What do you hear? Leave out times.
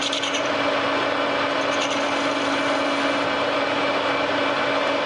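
Metal clicks and knocks as a workpiece is set and tightened in a metal lathe's three-jaw chuck, with one ringing metal clank.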